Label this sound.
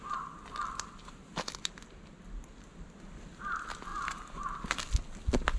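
crow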